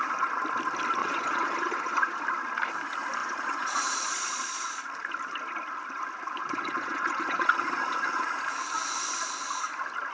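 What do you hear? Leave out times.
Scuba diver breathing through a regulator, heard underwater.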